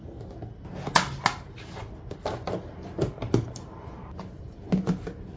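Sharp plastic clicks and knocks, mostly in quick pairs, of a clear lid being pressed and snapped onto a plastic food storage container.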